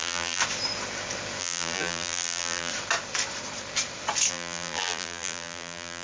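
Sheets of paper rustling and being handled, with a string of sharp taps and knocks on a wooden table.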